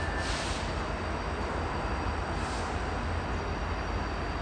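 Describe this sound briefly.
Norfolk Southern freight train rolling past behind its diesel locomotive: a steady deep engine rumble mixed with the noise of steel wheels on rail, growing slightly louder.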